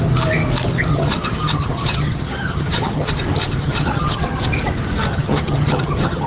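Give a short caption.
Cleaver blade cutting through a whole fish and knocking on a wooden chopping board in quick, repeated strokes.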